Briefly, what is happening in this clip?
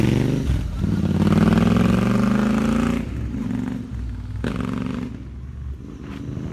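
Royal Enfield Continental GT 650's parallel-twin engine through an AEW aftermarket exhaust. It revs up as the bike pulls away, fades with distance.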